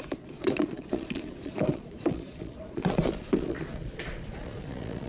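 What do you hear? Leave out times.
Handling noise as a leather handbag is lifted out of its gift box: rustling of packaging and tissue paper, with scattered soft clicks and taps.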